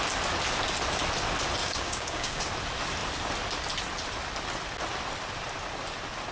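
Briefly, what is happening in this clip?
Heavy downpour falling on wet fallen leaves and ground, with many separate close drops striking.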